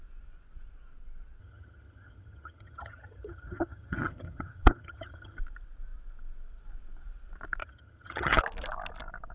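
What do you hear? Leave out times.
Muffled water sloshing and splashing against an action camera held at the surface on a pole, with scattered knocks and a steady high hum underneath.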